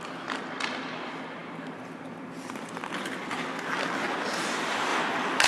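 Hockey skate blades carving and scraping across rink ice, with a couple of sharp stick-on-ice taps about half a second in. The scraping grows louder, and a sudden much louder scrape cuts in near the end.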